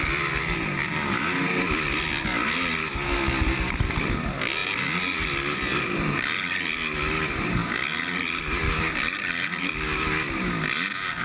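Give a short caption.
A 450-class race quad's single-cylinder four-stroke engine running hard, heard close from the rider's helmet. Its pitch climbs and drops again and again as the throttle opens and closes and the gears change.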